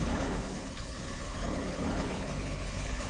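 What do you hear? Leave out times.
Car engine running, low and steady, as a car pushes a wrecked race car up a ramp into an ambulance.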